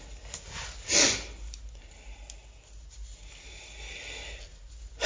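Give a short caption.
A few short, breathy bursts of noise from a person breathing close to the microphone.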